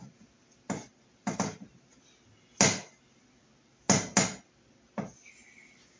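About six sharp clicks and knocks at irregular intervals, from a hand tool and stiff wiring being handled at an electrical wall box while a thermostat is wired in.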